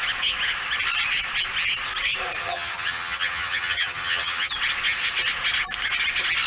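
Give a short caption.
Steady, dense outdoor background noise with a constant high-pitched whine, unchanging throughout.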